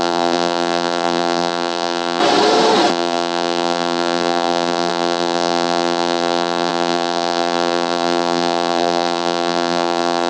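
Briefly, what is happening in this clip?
Running noise of a steam-hauled railway carriage in motion, a steady sound of wheels on rails with a few brief wheel squeals.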